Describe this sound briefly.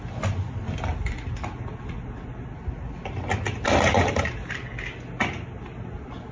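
Scattered light knocks and clicks of handling at irregular intervals.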